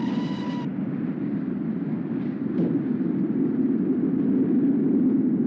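An LMS steam-hauled express mail train rushing past at speed with a loud, steady rumble of wheels and coaches. A steady locomotive whistle cuts off about a second in. A brief knock comes about three seconds in, as the mail pouches are snatched off the lineside standard into the train.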